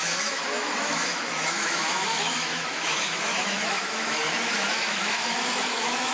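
Several radio-controlled 4x4 off-road cars racing, their motors whining together at shifting pitches as they speed up and slow down.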